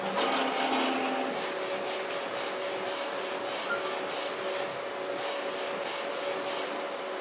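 Small A4 UV flatbed printer printing: its print-head carriage working over the bed in short strokes repeating about three times a second, over a steady two-note mechanical hum, a little louder during the first second and a half.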